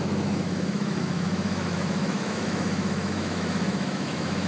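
The Beech 18's twin radial engines droning steadily, with a fast throb, heard from inside the cabin in flight.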